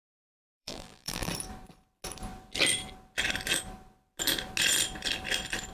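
Small metal objects clinking and jingling together as they are handled, in several short bursts starting about half a second in.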